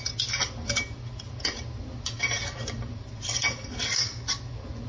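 Spice jars and their lids being handled over a plastic mixing bowl: a scattered series of light clicks, taps and short clinks, the sharpest a single click a little after four seconds in.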